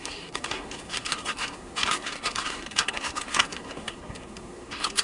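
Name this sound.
Rubik's cube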